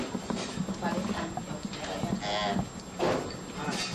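Dinner-table clatter: bowls, spoons and chopsticks making small clicks and clinks while people talk quietly in the background, with one louder knock a little over three seconds in.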